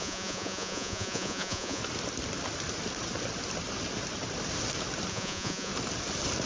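Steady heavy rain falling on forest foliage and leaf litter: a dense, even hiss sprinkled with small drop ticks. A brief louder rustle comes near the end.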